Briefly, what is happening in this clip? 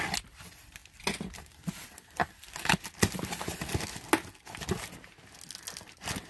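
Packing tape and cardboard of a taped-up box being scraped, picked at and pulled by hand in irregular scratchy, tearing bursts.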